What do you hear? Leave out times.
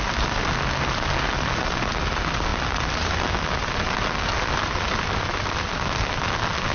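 Heavy rain falling steadily: a dense hiss of countless drops.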